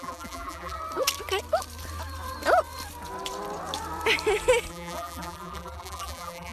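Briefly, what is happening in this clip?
Brown laying hens clucking as they feed.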